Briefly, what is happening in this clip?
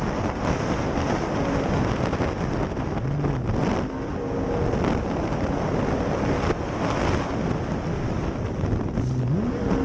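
Racing outboard engine of a tunnel-hull powerboat running at speed, heard onboard under heavy wind noise on the microphone and rushing spray; the engine pitch rises in places.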